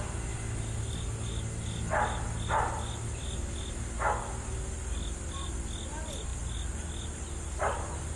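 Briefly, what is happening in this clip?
Crickets chirping in a steady rhythmic pulse over a continuous high insect drone.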